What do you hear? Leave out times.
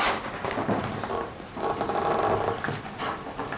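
A rubber washing-up glove being pulled on and worked onto the hand: irregular rustling and rubbing.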